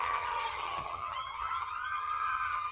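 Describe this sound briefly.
A group of teenage girls cheering and screaming together inside a school bus, many voices at once.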